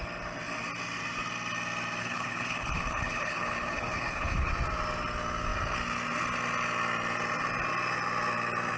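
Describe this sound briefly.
Radio-controlled model Chieftain tank driving, with a steady engine note.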